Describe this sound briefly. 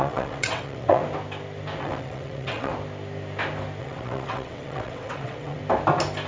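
Candy front-loading washing machine tumbling a wet load: a steady motor hum with irregular clicks and knocks from the load turning in the drum.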